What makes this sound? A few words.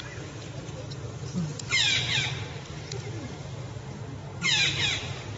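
animal call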